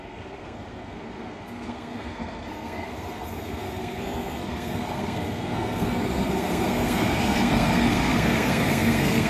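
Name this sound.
freight train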